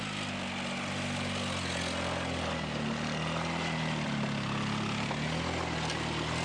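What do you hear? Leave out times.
Polaris ATV engine running as it is ridden, with its pitch rising and falling slightly.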